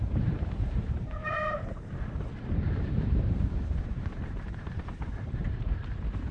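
Mountain bike rolling down a dirt forest singletrack: steady rumble of tyres over the ground and the bike rattling, with wind on the camera microphone. A brief pitched squeal comes about one and a half seconds in.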